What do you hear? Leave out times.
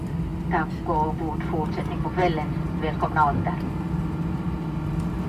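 Airbus A320 cabin noise while taxiing after landing: a steady rumble of the idling engines and cabin air with a steady hum.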